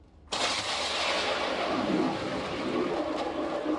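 Electric ice auger starting about half a second in and running steadily, its blades grinding and churning through the ice and slush of a fishing hole.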